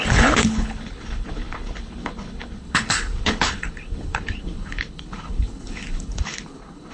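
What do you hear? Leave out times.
A car tyre rolling over and crushing a row of small liquid-filled plastic cubes: scattered crackles, pops and squishes as the cubes give way under its weight, with a few louder pops.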